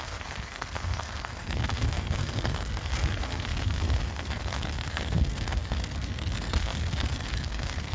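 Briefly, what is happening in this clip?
Rain pattering on a tent's flysheet, heard from inside the tent.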